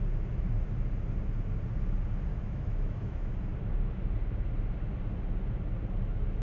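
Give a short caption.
Steady road and engine noise inside a car's cabin while driving on a motorway: a constant low rumble with no change in pace.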